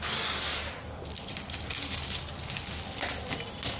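Plastic shrink-wrap on a phone box crinkling and crackling as it is handled and pulled open: a rustle in the first second, then a run of small sharp crackles.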